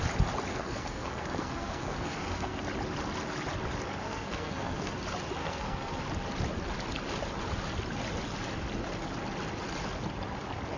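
Water rushing and splashing along a kayak's hull as it runs under electric trolling-motor power, with wind on the microphone. A couple of knocks come just after the start, and a low steady hum comes in near the end.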